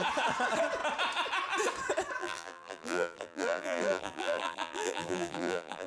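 Several men laughing heartily together. The laughter eases briefly about two and a half seconds in, then swells again.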